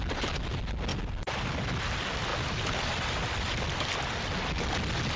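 Heavy wind buffeting the microphone, with river water rushing past a raft underneath it. The sound drops out for an instant about one and a half seconds in, then goes on the same.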